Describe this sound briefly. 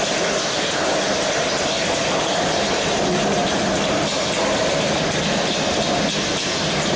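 A large group of children imitating heavy rain with their hands and bodies, a dense steady rushing noise.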